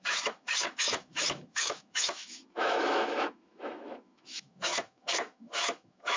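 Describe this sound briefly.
Small magnetic balls clicking, rattling and rasping as hands handle them and snap them into rows and sheets.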